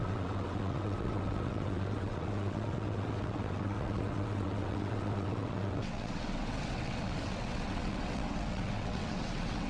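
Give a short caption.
UH-1Y Venom helicopter twin turboshaft engines and rotors running: a steady loud noise with a high whine and a low hum. The sound changes abruptly several times.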